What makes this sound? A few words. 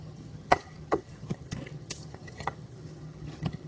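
tapping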